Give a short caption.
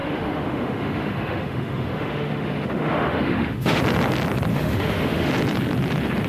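Battle sounds of street fighting: a dense din of gunfire and explosions that slowly grows louder.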